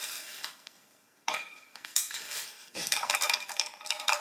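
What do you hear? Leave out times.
Matcha latte being made at a kitchen counter: glass and utensils clinking and tapping again and again, with liquid poured into a glass. A faint low hum runs under the first two thirds.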